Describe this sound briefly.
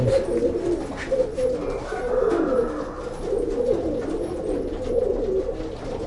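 Domestic pigeons in a loft cooing continuously, many low coos overlapping.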